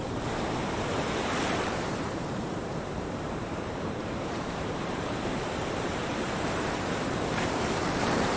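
Ocean waves washing in a steady rush of surf, swelling about one and a half seconds in and again near the end.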